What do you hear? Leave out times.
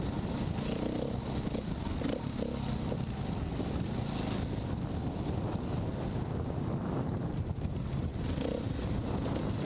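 Dirt bike engine running hard under throttle, heard close up from the rider's helmet.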